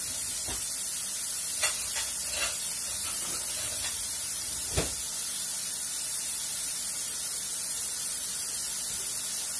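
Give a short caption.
Sliced mushrooms and celery sizzling in oil in a stainless steel frying pan on an electric stove: a steady hiss, with a few faint knocks.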